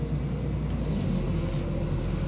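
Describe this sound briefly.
A bus's diesel engine and road rumble, heard from inside the passenger saloon while it drives.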